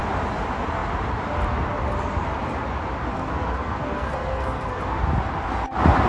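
Steady distant city traffic noise with a low rumble. It drops out briefly near the end and comes back louder.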